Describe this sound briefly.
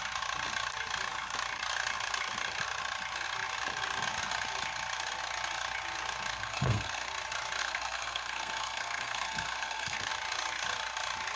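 Rotary vane vacuum pump running steadily as it evacuates a glass bottle lit by a flyback-driven plasma discharge, with a steady whine over the noise.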